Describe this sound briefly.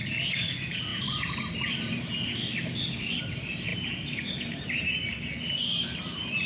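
Birds chirping: many short, quick calls repeating over a soft background.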